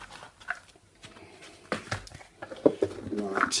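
Light clicks, taps and knocks of craft supplies and a box being handled and set down on a work mat, busier in the second half.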